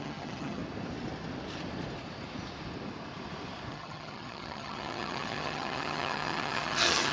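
Pickup truck engine running steadily under a plow-equipped truck, with a short hiss about six and a half seconds in.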